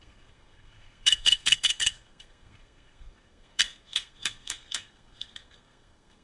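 Airsoft pistol firing two quick strings of about five sharp shots each, the first about a second in and the second about three and a half seconds in, followed by a few fainter clicks.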